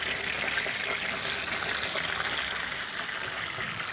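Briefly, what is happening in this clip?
Whole mackerel frying in hot oil in a skillet.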